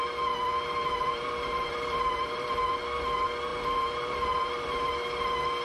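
Planetary stand mixer motor running steadily while kneading a high-hydration pizza dough, a constant whine whose pitch wavers slightly as the load shifts.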